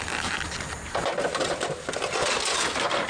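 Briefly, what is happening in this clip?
Roosters crowing, with a couple of longer calls late on, over a busy run of clicks and knocks.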